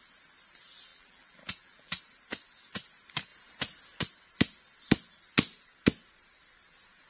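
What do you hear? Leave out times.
Machete chopping into a wooden stake, hitting it with sharp single strokes.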